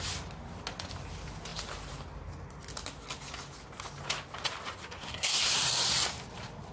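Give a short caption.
A freshly sharpened Husqvarna carpenter's axe slicing through catalog pages in a paper test of its edge: soft paper rustling.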